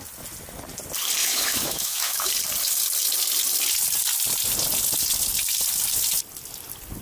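Water running or pouring in a steady stream. It starts about a second in and cuts off suddenly near the end.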